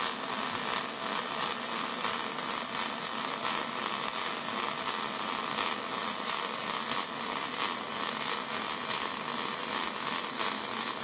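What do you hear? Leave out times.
MIG welding arc running a continuous bead along a seam between metal panels.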